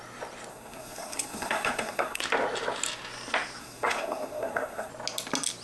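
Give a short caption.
Irregular small clicks and clinks of plastic and metal parts as a 12-volt cigarette-lighter plug is fitted back together by hand.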